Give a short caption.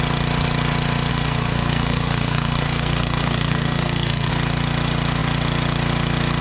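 Briggs & Stratton 8 HP I/C single-cylinder engine on a log splitter, running on a newly replaced carburetor.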